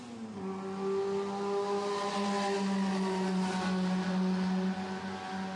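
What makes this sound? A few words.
race car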